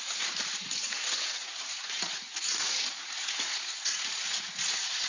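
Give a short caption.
Cross-country skis sliding over crusty snow in a steady stride, a continuous gritty swishing with small crackles.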